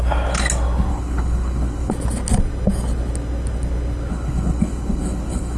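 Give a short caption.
Scattered light clicks and ticks and a short scrape of small tools being handled at a workbench.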